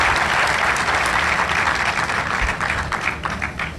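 Large audience applauding, dense clapping that thins out to a few scattered claps near the end.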